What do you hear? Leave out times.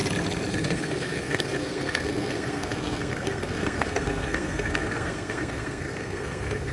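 Model railway locomotive and goods wagons running along the track, with the rattle of wheels clicking over rail joints and points.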